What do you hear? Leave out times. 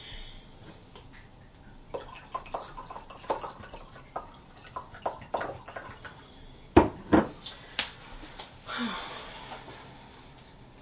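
White wine poured from a bottle into a wine glass, a thin running liquid sound.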